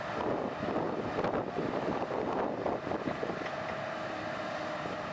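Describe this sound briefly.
Komatsu PC200 hydraulic excavator working.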